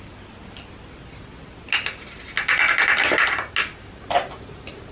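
A pot of loose translucent powder and a makeup brush being handled: a click about two seconds in, then a quick run of light taps lasting about a second, then two more single clicks.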